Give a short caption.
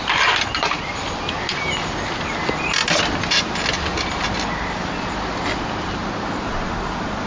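Remington Warhawk .22 break-barrel spring-piston air rifle being cocked and loaded.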